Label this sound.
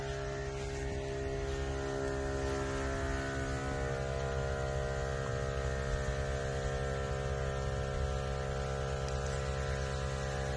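cat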